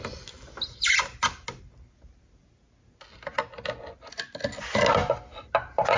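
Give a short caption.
Irregular handling noises: knocks, clicks and rubbing of objects being moved about, in short clusters with quiet gaps between.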